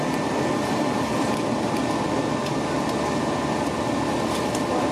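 Steady engine and airflow noise inside the cabin of a Boeing 737-800 powered by CFM56-7B engines, with faint steady tones in it and a few light rattles near the end.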